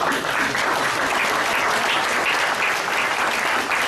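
Audience applauding, the clapping breaking out at once and holding steady.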